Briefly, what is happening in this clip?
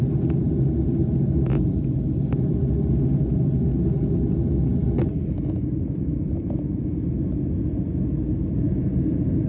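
Loud, steady low rumble of a moving vehicle heard from inside.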